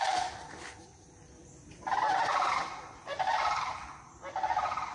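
A bird giving four rolling, rattling calls: a short one at the start, then three more in quick succession from about two seconds in, each under a second long.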